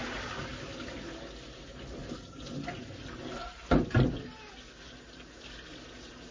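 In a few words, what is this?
water tap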